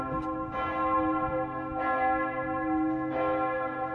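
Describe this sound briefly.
A single large swinging church bell.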